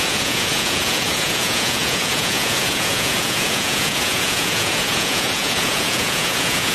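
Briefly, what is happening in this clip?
Multi-blade stone slicing machine running, its row of diamond saw blades cutting through a thick stone block under cooling water spray: a steady, even rush of water and grinding that does not change.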